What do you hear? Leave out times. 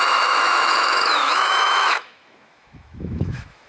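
Cordless drill boring a pilot hole into a wooden board.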